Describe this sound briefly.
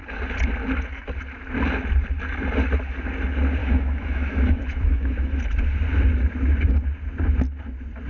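Rushing water of a breaking wave and whitewater around a stand-up paddleboard, heard through a board-mounted camera with heavy wind buffeting on its microphone and scattered sharp splashes.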